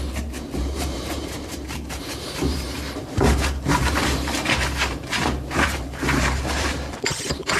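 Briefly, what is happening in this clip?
Coborn Type 1 power scraper running with a steady low hum and irregular short strokes as its blade scrapes a cast iron vise base, breaking up the surface on the first pass.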